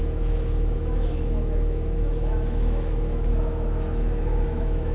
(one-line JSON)
{"title": "Vilnius Bus Station, Geležinkelio g., Vilnius, Lithuania - Bus station waiting hall, near an air conditioner unit", "date": "2019-07-19 12:00:00", "description": "A composite recording. Reverberating waiting hall is captured with stereo microphones, and nearby air conditioner hum is captured with dual contact microphones. Recorded with ZOOM H5.", "latitude": "54.67", "longitude": "25.28", "altitude": "140", "timezone": "Europe/Vilnius"}